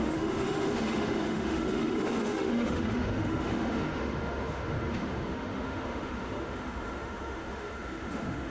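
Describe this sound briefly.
Class 295 diesel-hydraulic shunting locomotive running light as it runs around its train, its diesel engine running steadily.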